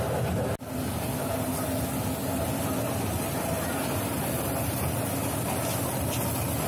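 Small electric kiddie ride train running along its rail track, a steady low running noise that cuts out for an instant about half a second in.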